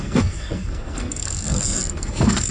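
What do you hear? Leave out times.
A fishing reel being wound, its mechanism clicking and whirring.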